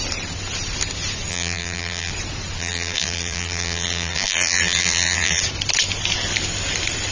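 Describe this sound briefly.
Small wooden boat moving through marsh grass: a cluster of sharp knocks on the hull, a few single clicks, and two short swishing rustles, over a steady high-pitched insect drone.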